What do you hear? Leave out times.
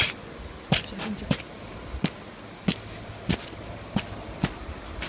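Mountaineering boots stepping and stamping on firm snow.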